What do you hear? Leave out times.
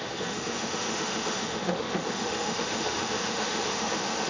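Metal lathe running with a carbide-insert tool taking a 40-thousandths turning cut on a cast iron bar.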